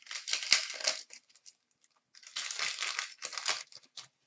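A 2015-16 Upper Deck Champs hockey card pack wrapper being torn open, crinkling and tearing in two bursts about two seconds apart.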